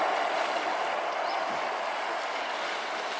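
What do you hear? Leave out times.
Steady rushing of a fast, shallow mountain river running over stones.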